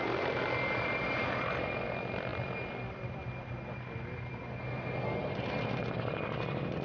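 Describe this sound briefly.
Mil Mi-2 helicopter flying past low.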